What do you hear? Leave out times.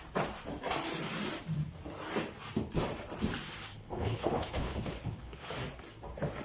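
Styrofoam packing blocks scraping and squeaking against a cardboard box as a monitor is slid out of it, in irregular bursts of rubbing and handling noise.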